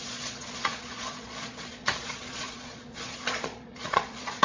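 Aluminium foil crinkling and rustling as it is pressed and crimped down over the rim of a disposable aluminium foil baking pan, with a few sharper crackles.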